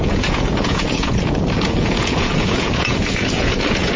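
Paper dog food bag rustling and crackling as litter is shaken out of it into a plastic wheelie bin, with many small knocks and clatters of cans and bottles dropping in.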